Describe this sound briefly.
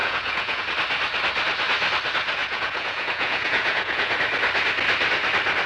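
Rio Grande narrow gauge steam locomotive working with a freight train.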